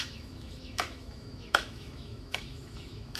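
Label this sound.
hoe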